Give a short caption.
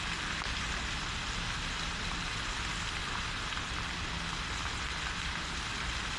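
Steady splashing of a plaza fountain's water jets, with a low rumble underneath.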